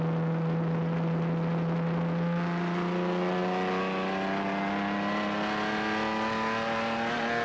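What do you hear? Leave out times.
Engine of a 1960s Turismo Carretera racing coupe (cupecita) run hard on track.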